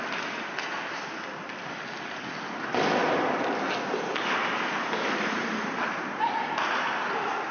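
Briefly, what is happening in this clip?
Ice hockey play close to the rink boards: repeated thuds and slams of pucks and bodies against the boards, over a continuous scrape of skates on the ice, with players' voices calling out now and then.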